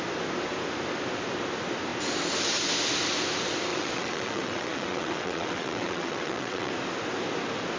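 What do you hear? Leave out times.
NJ Transit passenger train standing at the platform with its equipment running in a steady hum and rush of noise.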